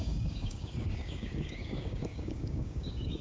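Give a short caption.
Birds chirping and calling over a constant low rumbling background noise.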